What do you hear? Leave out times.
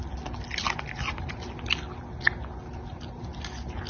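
A small dog biting and chewing a raw carrot.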